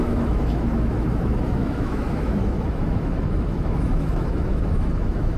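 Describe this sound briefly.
Steady low rumble of city street traffic.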